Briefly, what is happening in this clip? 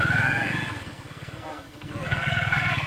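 Men's voices talking, over a low rapid throbbing that runs throughout.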